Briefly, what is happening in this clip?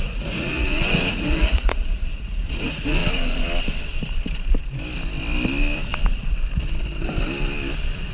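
KTM EXC 300 two-stroke enduro motorcycle engine revving up and dropping off again and again as the bike is ridden hard off-road.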